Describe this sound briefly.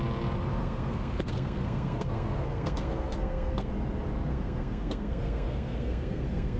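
Car engine pulling under acceleration on the highway, heard from inside a moving car.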